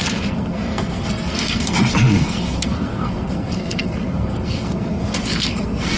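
A man biting into and chewing a fried chicken sandwich, with scattered clicks and crinkles of the paper wrapper and a short low hummed sound about one and a half seconds in, over a steady low hum.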